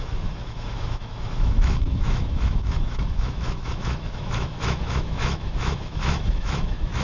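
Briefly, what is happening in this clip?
Engine of a vehicle with a vertical exhaust stack rumbling as it rolls slowly, heard from on board.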